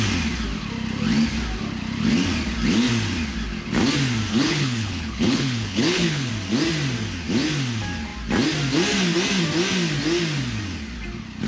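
2018 Triumph Tiger 800 XCX's three-cylinder engine, breathing through a Two Brothers Black Carbon slip-on exhaust, revved in quick repeated throttle blips. The pitch rises and falls about three times every two seconds.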